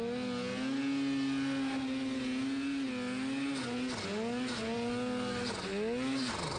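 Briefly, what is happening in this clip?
Turbocharged Arctic Cat Mountain Cat 800 snowmobile's two-stroke twin engine working under throttle in deep powder, its pitch rising and falling over and over as the revs change.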